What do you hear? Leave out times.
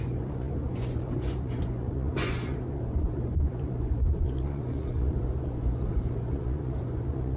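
Hunter 2nd Century ceiling fan running steadily with a low motor hum.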